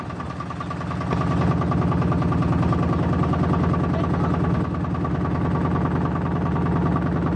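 Motorboat engine running steadily with a fast, even beat; it gets louder about one and a half seconds in.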